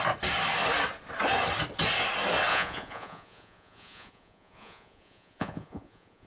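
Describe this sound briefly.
Hand plane taking shavings along the edge of a board held in a vise.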